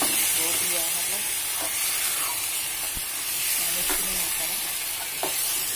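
Metal ladle stirring spinach and paneer masala in a frying pan while the food sizzles, with a few sharp clinks of the ladle against the pan.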